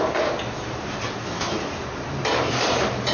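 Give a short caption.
Metal laboratory soil sieves knocking and clinking against each other, the stack and the scale as they are lifted apart and set down: a handful of sharp, irregular knocks with scraping between them.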